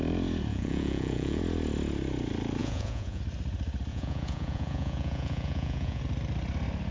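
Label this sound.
motorcycle engine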